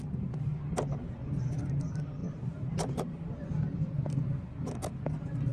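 Curved plastic toy train track pieces clicking and clacking against each other and the plastic toy dump-truck bed as they are loaded in, a dozen or so light, separate clicks. A steady low hum runs underneath.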